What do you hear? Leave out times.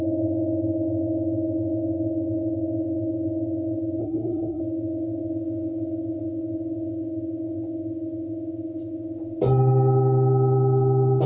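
Large metal singing bowls ringing with long sustained tones that slowly fade.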